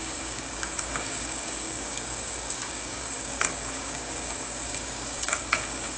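Scattered small metal clicks and ticks of a T-handle hex key turning the cover bolts of a belt-driven fuel pump, heard over a steady hiss.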